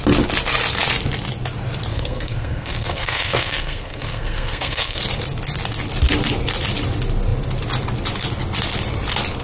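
Small plastic bag crinkling and crackling in the fingers in short, irregular bursts while spare earphone parts are handled.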